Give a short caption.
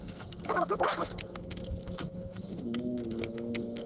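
Irregular metallic clicks and clinks of a chainsaw's chain, bar and drive sprocket being handled and picked free of packed sawdust.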